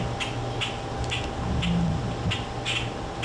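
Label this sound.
animal chirping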